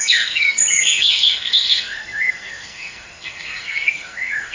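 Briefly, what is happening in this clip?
Birds chirping and twittering in busy bursts, with a few short lulls.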